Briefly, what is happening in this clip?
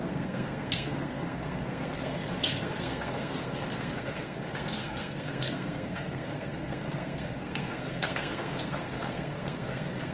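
Water running steadily in a small tiled bathroom.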